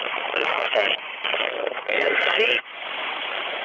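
A radio receiver sweeping rapidly across stations: static hiss chopped with brief fragments of broadcast voices, changing abruptly every fraction of a second. About three seconds in it settles to a quieter, steadier hiss.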